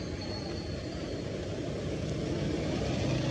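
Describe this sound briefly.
Motor vehicle approaching: a steady rushing noise that grows louder.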